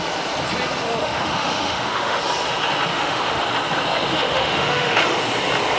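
Heavy recovery truck's 440-horsepower diesel engine running steadily as the truck is manoeuvred into position behind the vehicle to be recovered.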